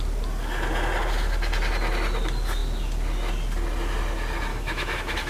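Blue felt-tip marker drawn across paper as a circle is traced: faint scratching strokes over a steady low hum.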